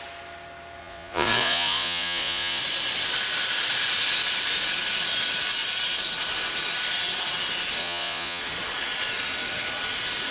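Bandsaw switched on about a second in, its motor and blade then running steadily.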